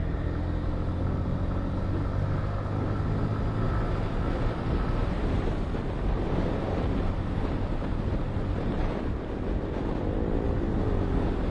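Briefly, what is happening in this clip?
A motorcycle engine and wind noise heard from the moving bike.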